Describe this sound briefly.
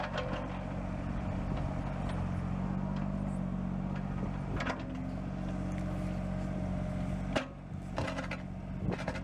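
A 2006 IHI 35N mini excavator's Isuzu three-cylinder diesel running steadily as the machine works, with a few sharp knocks.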